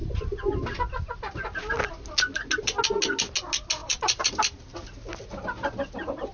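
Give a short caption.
Young Thai game chickens, about three and a half months old, making short calls and clucks.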